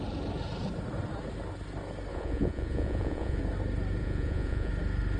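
Motorboat engine running with a steady low drone, growing a little louder about three seconds in, over the rush of lake water along the hull.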